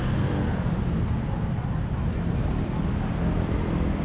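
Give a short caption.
Road traffic: vehicle engines running and passing over a steady low rumble, with engine pitch rising and falling a couple of times.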